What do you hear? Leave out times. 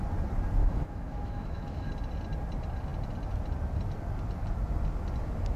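Steady low rumble of a train running over a steel bridge.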